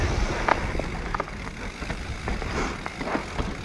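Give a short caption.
Mountain bike rolling down a rough trail.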